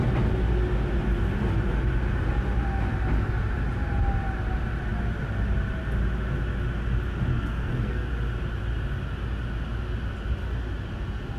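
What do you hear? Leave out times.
Running sound inside a JR East E231 series 0-numbered electric train's motor car as it slows down: a steady rumble with a motor whine that falls slowly in pitch. The train is braking toward a station stop.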